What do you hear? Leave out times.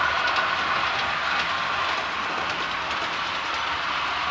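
Model train running along the track.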